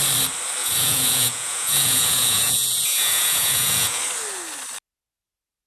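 Angle grinder with a cutting disc running and cutting the plastic ring of a washing machine gearbox flange, its noise dropping and swelling several times. About four seconds in it is switched off and its whine falls as the disc spins down, until the sound stops abruptly.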